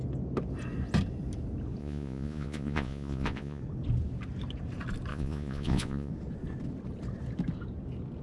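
Small fishing boat on the water: a steady low rumble with scattered sharp knocks and clicks, the loudest about one and five and a half seconds in.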